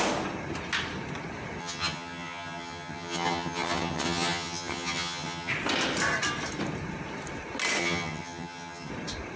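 Kitchen clatter: steel cleavers and metal ware knocked and set down on a plastic cutting board and stainless steel counter, about seven sharp clanks and knocks, the loudest just after the start and about seven and a half seconds in.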